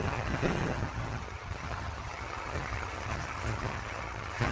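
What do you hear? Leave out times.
Strong wind buffeting the microphone on a sailboat heeled in a force 6 wind.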